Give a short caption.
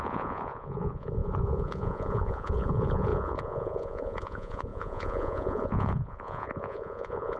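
Muffled underwater water noise around a submerged camera.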